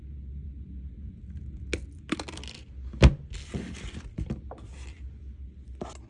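Wire cutters snipping silver-plated copper wire: a few sharp clicks, the loudest about three seconds in. Scratchy rustling and light clinks of the cut wire ends being handled follow.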